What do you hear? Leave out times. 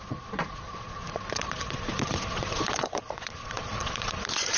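MIG welding arc from an Esab C200i welder, crackling steadily as it lays a bead on stainless steel.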